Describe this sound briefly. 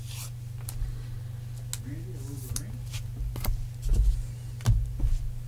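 Trading cards being handled at a table: soft scattered clicks, slides and taps of card stock.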